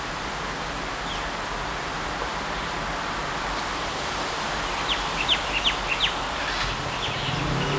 Birds singing, Wind, In the woods
Zoom H2n MS+XY
福建省, Mainland - Taiwan Border, 3 November 2014, 08:15